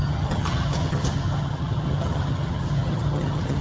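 A basketball bounced twice on a hardwood gym floor, about half a second apart, as the shooter sets up a free throw. A short sneaker squeak comes near the end, over a steady murmur of spectators talking.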